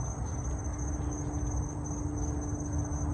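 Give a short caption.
Insects trilling steadily in two high, unbroken tones, over a constant low rumble with a faint steady hum.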